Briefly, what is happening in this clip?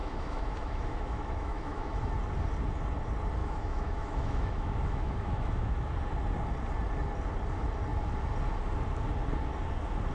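Wind rushing over the microphone and tyres rumbling on the trail surface during a fast bicycle ride, a steady noise with a thin whine running under it.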